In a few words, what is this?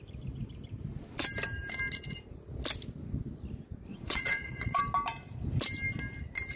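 airsoft pistol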